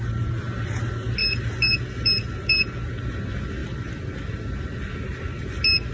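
Handheld metal detector beeping as its search coil is swept over the grass: four short beeps about half a second apart, then two more near the end, the second a little longer. The beeps are the detector signalling a metal target in the ground.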